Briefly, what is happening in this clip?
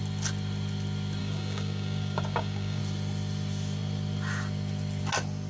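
A few short metal clicks and taps from an ECU's metal lid and a screwdriver against its housing as the lid is pried open and swung back.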